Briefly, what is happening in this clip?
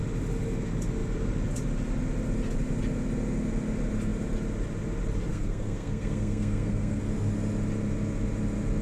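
2006 Isuzu LT133P bus's diesel engine running steadily under way.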